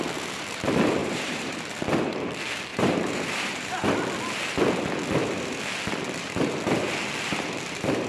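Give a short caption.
Aerial firework shells bursting overhead in a dense barrage.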